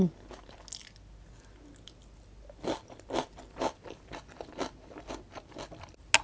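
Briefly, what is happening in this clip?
Close-miked chewing of crunchy food.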